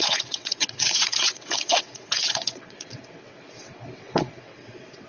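Gloved hands handling a foil trading-card pack and its cards: a run of quick crinkling and rustling for about the first three seconds, then a single sharp tap about four and a half seconds in.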